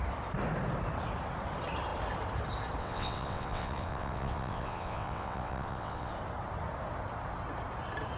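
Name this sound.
birds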